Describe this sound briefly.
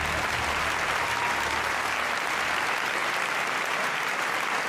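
Large theatre audience applauding, a steady dense clapping.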